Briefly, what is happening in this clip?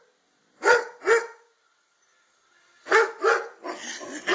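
Malamute puppy barking nervously at a Halloween skeleton dog decoration: short barks, single and in pairs.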